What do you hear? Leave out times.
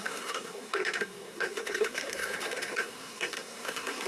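A screwdriver backing screws out of a mixer grinder's plastic base: a run of small, irregular clicks and scrapes of the metal tip on the screw heads and plastic.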